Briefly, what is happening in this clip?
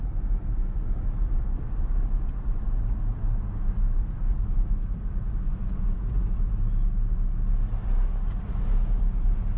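Steady low rumble of a vehicle driving on the road, engine and tyre noise heard from inside the cabin.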